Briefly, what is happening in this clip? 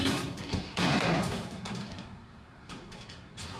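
Balls running through a binary-adder marble sculpture of brass tracks and 3D-printed joints. They make irregular clacks and knocks as they roll along the brass rails and trip the switches.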